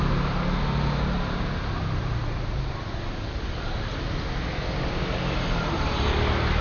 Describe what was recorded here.
In the alley, Vegetable vendors, traffic sound